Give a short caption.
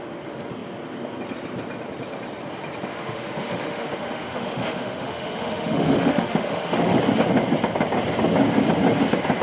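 An electric train passing.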